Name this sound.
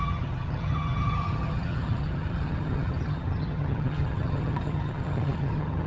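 reversing alarm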